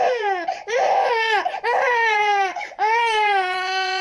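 Newborn baby crying: four wails in a row, each bending down in pitch at its end, the last one held longer.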